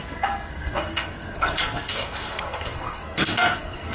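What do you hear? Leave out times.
Irregular metallic clinks and knocks from galvanized steel water pipes being handled on a concrete floor.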